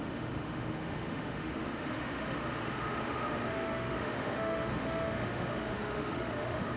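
Steady low rumble of outdoor background noise, with a faint steady hum joining about two and a half seconds in.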